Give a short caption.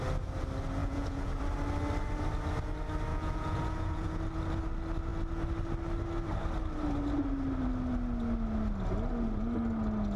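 Porsche 930 Turbo's air-cooled turbocharged flat-six, heard from inside the cabin at speed on track.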